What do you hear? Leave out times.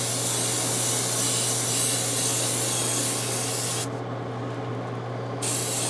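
Grey primer being sprayed onto a plastic model in long hissing passes, stopping briefly several times between passes, over a steady low hum.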